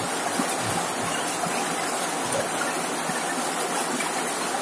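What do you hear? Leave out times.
Rain falling steadily on a corrugated zinc roof: a dense, even hiss of drops with scattered sharper ticks from single drops striking the metal.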